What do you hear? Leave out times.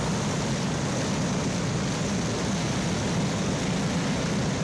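Engines of a pack of racing go-karts running together, a loud, steady drone heard inside a steel-walled indoor arena.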